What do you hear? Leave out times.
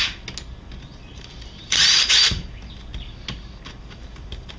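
Cordless drill-driver run in several short bursts to back out bolts on a Can-Am ATV engine crankcase, between sharp clicks and clinks of metal tools and bolts against the aluminium case.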